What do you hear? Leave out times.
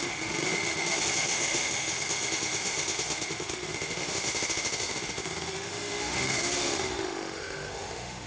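Husqvarna 250 CR two-stroke motocross engine running loud at close range, revving up and down as the bike pulls away and goes up through the gears.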